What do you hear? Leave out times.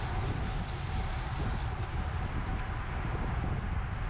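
Wind rushing over the microphone of a camera on a road bike riding in a pack at about 19 mph, with tyre noise on the asphalt: a steady, loud rumble.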